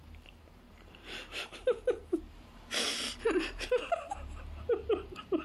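A woman laughing under her breath: short giggling bursts in small clusters, with a breathy exhale of laughter about two and a half seconds in.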